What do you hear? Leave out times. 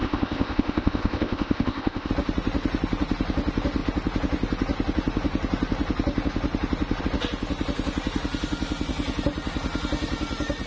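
Engine of a mobile circular sawmill running steadily with a rapid, even beat while the saw blade spins between cuts.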